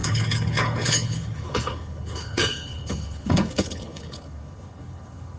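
Light metal clinks and taps as a bolt on a pulling wire is worked through the hole in a car's frame rail for a hitch install. They come irregularly, thin out after about four seconds, and sit over a low steady hum.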